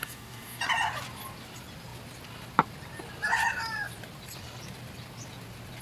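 Chickens clucking, two short calls about half a second in and again near the middle, over a faint steady low hum, with one sharp tap between them.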